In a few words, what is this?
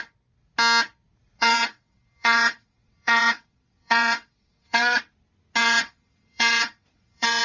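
fire alarm horn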